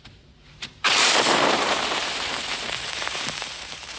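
A sudden loud burst of noise about a second in, trailing off into a fading hiss with scattered faint crackles.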